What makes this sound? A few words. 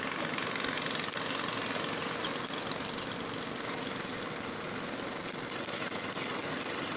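boat engine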